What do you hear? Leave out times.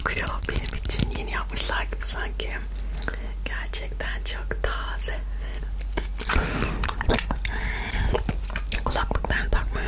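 Close-miked mouth sounds of licking and sucking a hard candy cane: irregular wet smacks and sharp clicks of lips and tongue on the candy.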